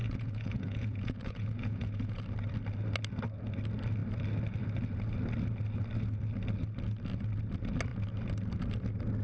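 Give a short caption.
Steady low rumble of wind and tyre noise from a cyclocross bike ridden fast over a dirt course, picked up by a handlebar-mounted GoPro, with scattered knocks and rattles from the bike over bumps.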